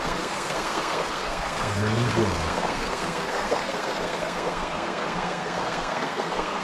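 Small rocky creek running: a steady babble of water over stones, with a brief low vocal sound about two seconds in.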